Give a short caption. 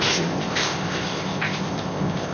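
Chalk on a blackboard.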